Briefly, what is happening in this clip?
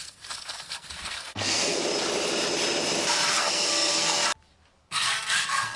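Glass medicine bottles and plastic packets clinking and rustling as they are handled and cleared away.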